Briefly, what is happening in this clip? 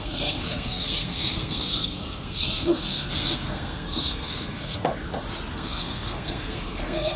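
A hand rubbing soft pastel into paper to blend it: runs of quick, dry, scratchy strokes in bursts with short pauses.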